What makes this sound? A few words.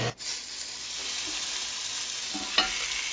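sizzling meat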